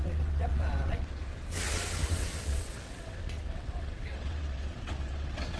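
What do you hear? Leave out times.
Old four-wheel-drive truck's engine running with a steady low drone.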